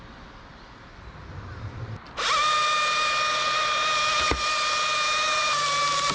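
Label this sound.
chainsaw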